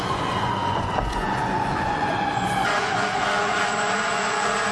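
Fire truck siren winding down, its pitch falling slowly throughout, over the truck's engine and road noise.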